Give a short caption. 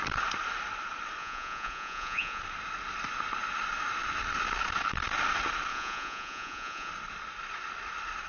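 Whitewater rapids rushing and splashing around a kayak, with a few sharp knocks along the way.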